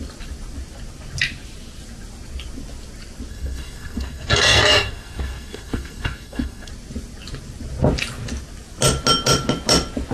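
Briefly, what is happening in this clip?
A metal fork clinking and scraping against ceramic plates and a bowl of food in scattered taps, a few of them ringing briefly.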